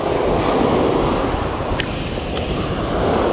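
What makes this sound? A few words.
ocean surf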